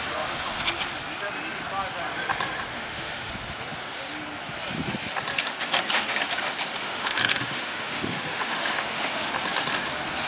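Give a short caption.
Electric 1/10-scale RC touring cars with 17.5-turn brushless motors racing: high-pitched motor whines rise again and again as the cars accelerate out of corners and down the straights, over a steady background noise.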